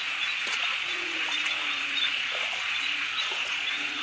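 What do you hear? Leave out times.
A chorus of narrow-mouthed frogs calling after rain: many short, low croaks repeating over and over, with a dense high-pitched chorus behind them.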